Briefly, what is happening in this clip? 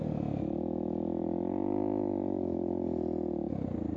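Honda Tornado dual-sport motorcycle's single-cylinder four-stroke engine running at steady revs while riding through sand, the revs rising and falling a little along the way.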